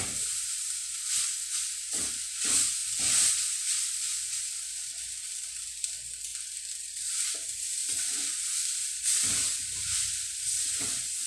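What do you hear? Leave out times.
Fried rice sizzling in a stainless steel wok on a gas burner while a spatula stirs and scrapes it, with irregular clinks and knocks of the spatula against the pan.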